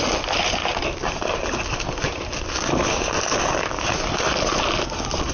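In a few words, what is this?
bag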